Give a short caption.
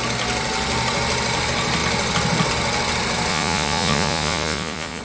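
Vintage Singer electric sewing machine running, its belt-driven motor turning the needle as it stitches a quilting line through the layers of a quilt.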